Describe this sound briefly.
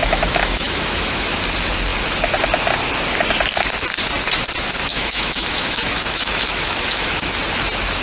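Rabbit chewing fresh spinach leaves.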